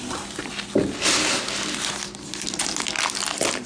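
Plastic card-pack wrapper being crinkled and crumpled by hand in irregular crackles, with a longer rustle about a second in.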